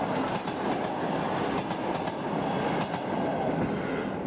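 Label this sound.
steam train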